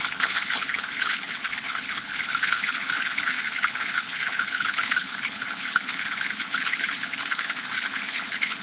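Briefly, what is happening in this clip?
Hot oil sizzling and bubbling steadily around whole dorado fish deep-frying in a pan.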